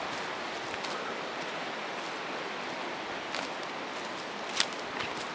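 Footsteps on dry leaf litter and twigs over a steady rushing background noise, with a sharp snap about four and a half seconds in.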